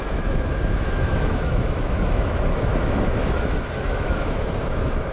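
Wind rushing over the microphone on a moving motorcycle, with the engine and road noise underneath: a loud, steady rumble.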